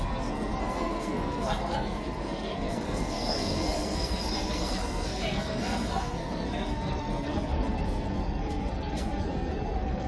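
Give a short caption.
CAF Boa metro train running through a tunnel, heard from inside the car.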